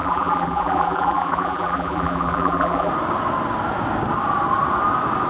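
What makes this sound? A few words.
fire truck siren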